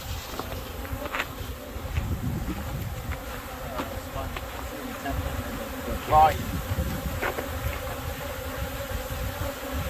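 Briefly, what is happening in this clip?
Honey bees from opened hives buzzing all around, a steady droning hum of many bees in flight.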